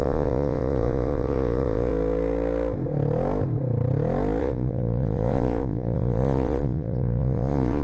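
Side-by-side UTV engine running steadily, then revved in quick repeated bursts from about two and a half seconds in, a little under twice a second.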